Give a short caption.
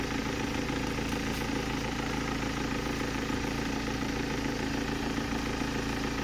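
BMW 320d four-cylinder diesel engine idling steadily with the bonnet open. The owner took the loud engine noise for an unattached airbox, but with its intake wrapped in cling film or unwrapped the sound is no different.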